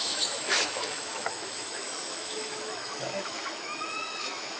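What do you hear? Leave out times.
Steady high-pitched drone of forest insects.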